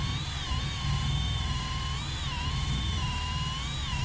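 Cordless drill spinning a wire wheel brush against a rusted steel panel: a steady motor whine that dips in pitch about three times as the brush bites into the rust.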